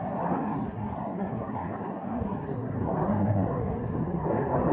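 Jet noise from the Snowbirds' formation of CT-114 Tutor jets flying past, a steady rushing sound that swells slightly about three seconds in.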